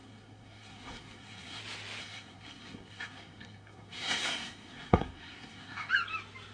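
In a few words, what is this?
laughter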